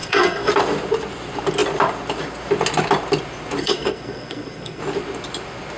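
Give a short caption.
Plastic transforming robot figure clicking and knocking as it is handled by hand: irregular small clicks of its joints and parts.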